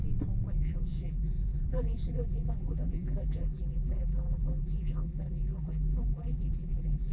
素萬那普機場, Bangkok - Broadcast
Broadcast cabin after the plane landed